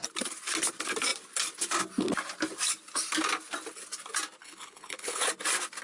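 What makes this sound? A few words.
drill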